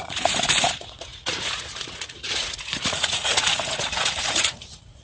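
Aluminium foil crinkling as a foil parcel of potatoes is handled and emptied into a pan. There are two stretches of crinkling, the first about a second long, then a longer one after a short pause.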